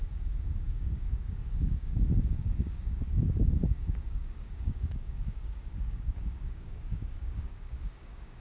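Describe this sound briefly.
Wind buffeting an outdoor microphone: a low, uneven rumble that surges and eases, over a faint, steady high-pitched whine.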